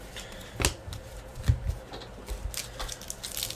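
Trading cards handled and set down on a table with a few soft knocks, then the foil wrapper of a card pack crinkling near the end as it is pulled open.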